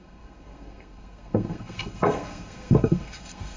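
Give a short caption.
A hand tap snapping in a thread hole in a steel scissor blade.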